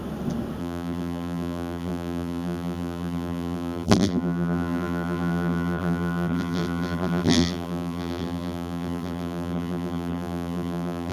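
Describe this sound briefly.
Steady road and engine noise inside a moving car's cabin.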